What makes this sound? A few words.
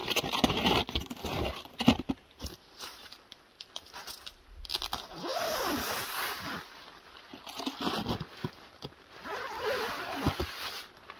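footsteps in snow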